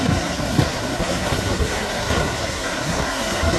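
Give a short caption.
Rough sea waves surging and breaking against rocks, with strong wind buffeting the microphone.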